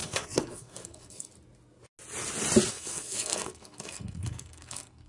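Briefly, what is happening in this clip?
Clear plastic bags and bubble wrap crinkling and rustling as a package is unpacked by hand, in short bursts broken by brief silences.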